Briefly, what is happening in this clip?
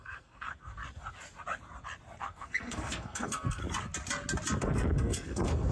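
A dog making short yips and whines.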